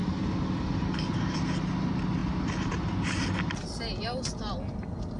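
Steady low road and engine rumble heard inside a moving car's cabin. From about three and a half seconds in it eases a little and voices come in over it.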